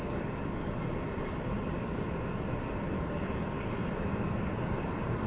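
Steady low background rumble, even throughout, with no distinct events.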